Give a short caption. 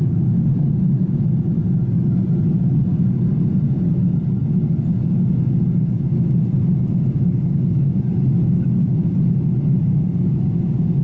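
Steady airliner cabin noise: the low drone of the jet engines and the airflow along the fuselage.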